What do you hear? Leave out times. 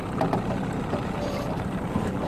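Small outboard motor running steadily at trolling speed.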